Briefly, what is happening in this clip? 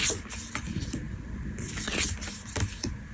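Tarot cards sliding against one another as they are moved one at a time through a hand-held deck.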